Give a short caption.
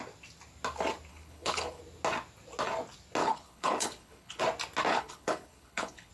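Eating sounds from someone eating fried noodles close to the microphone.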